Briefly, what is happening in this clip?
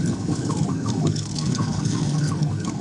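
Police cruiser's siren sounding in a fast, repeating up-and-down yelp during a high-speed pursuit. It is heard from inside the car over steady engine and road noise.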